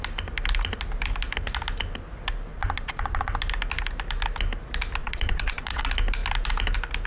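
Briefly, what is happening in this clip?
Typing on a TM680 mechanical keyboard fitted with lubed Akko Vintage White linear switches, lubed stabilizers and Poron switch pads: a fast stream of muted key clacks in runs, with short pauses between them.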